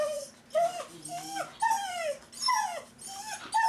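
Whippet–lurcher cross dog whining in about six short, high-pitched cries, most falling in pitch: she is crying to be taken for a walk.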